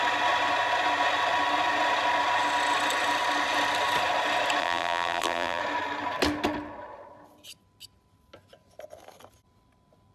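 Bench drill press running steadily and drilling a hole through a small pine block held in a machine vise, with a couple of sharp knocks near the end of the cut. About six and a half seconds in, the motor is switched off and spins down, followed by a few light clicks as the block is handled in the vise.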